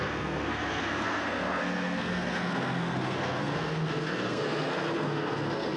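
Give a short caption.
Boeing B-17 Flying Fortress's four Wright Cyclone radial piston engines droning on a low pass overhead.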